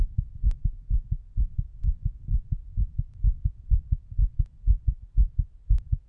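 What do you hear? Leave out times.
Fast human heartbeat recorded up close.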